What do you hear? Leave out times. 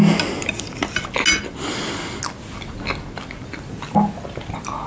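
Close-miked chewing of soft layer cake, with wet mouth clicks and lip smacks.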